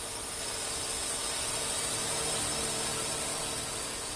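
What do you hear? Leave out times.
Aircraft passing overhead.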